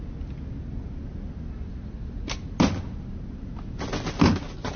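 A bowstring on a 3D-printed bow released with a light snap, followed a fraction of a second later by the arrow striking a cardboard box target with a sharp, loud thud. Near the end, a second sharp impact on the box with a short rattle.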